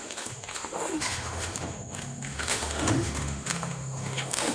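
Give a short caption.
Pani puri being eaten at speed close to a clip-on microphone: water-filled puris crunching as they are bitten, with wet slurping and chewing, in a quick irregular run of crisp clicks.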